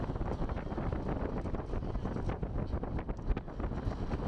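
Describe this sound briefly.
Wind blowing hard across the microphone: a loud, steady, rough rushing noise with no breaks.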